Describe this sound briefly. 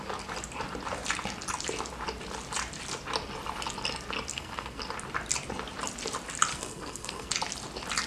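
Close-miked wet chewing and lip-smacking, with sticky squelches of fingers scooping sauce-soaked squid and rice, as a mouthful of spicy stir-fried squid is eaten by hand. The small wet clicks come thick and steady throughout.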